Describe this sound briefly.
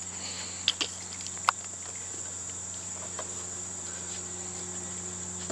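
Insects trilling steadily and high-pitched in the background.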